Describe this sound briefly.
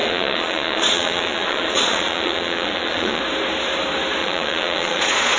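Hammer striking metal at a weld seam.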